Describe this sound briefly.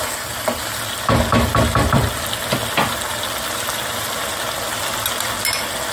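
Chicken karahi sizzling in a non-stick wok, with a spoon stirring and knocking against the pan. The knocks come in three quick runs of taps.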